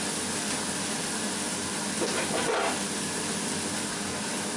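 Minced beef, onions and freshly added grated carrot frying in a pan on a gas hob: a steady sizzle, with one brief louder noise a little past halfway.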